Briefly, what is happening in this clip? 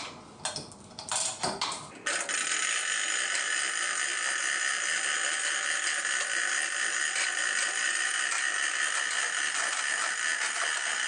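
Chain hoist's steel hand chain clinking through the hoist as a mower is lowered.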